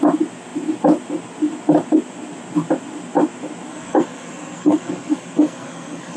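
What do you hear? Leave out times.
Screwdriver turning the adjustment screw of a concealed cabinet hinge.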